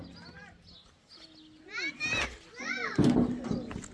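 Children calling out in high, rising-and-falling voices, with a sharp knock a little after three seconds in that is the loudest sound.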